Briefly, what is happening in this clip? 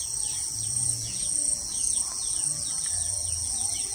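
Steady high-pitched chorus of chirring insects.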